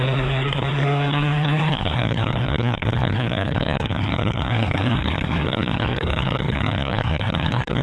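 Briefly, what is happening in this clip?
Motorcycle engine pulling hard on a circuit, its pitch climbing slowly and dropping in a step at each upshift.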